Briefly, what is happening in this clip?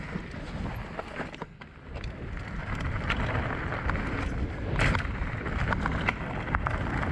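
Mountain bike riding fast down a rocky dirt trail: knobby tyres rolling over dirt and loose stones, with the bike rattling and clattering over the bumps and wind noise on the microphone.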